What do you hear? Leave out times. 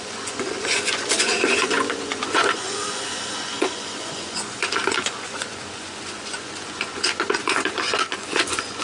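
Thin maple boards and wax paper being handled and set into a clamping frame: scattered knocks, taps and clicks of wood on wood and against the plastic clamp parts.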